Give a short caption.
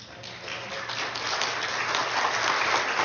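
Congregation applauding.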